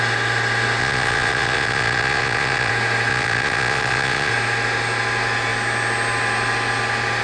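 Loud, steady hum of powered-up machine-shop equipment: a strong low drone with several steady higher tones over it, unchanging throughout.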